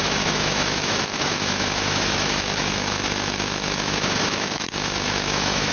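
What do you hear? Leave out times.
ZMR250 racing quadcopter's motors and propellers, heard through the onboard camera's microphone over the analog video link: a steady multi-tone buzz under a hiss of radio static. Several sharp crackles come through where the video signal breaks up.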